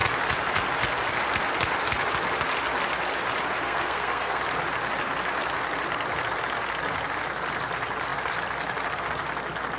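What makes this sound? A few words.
applause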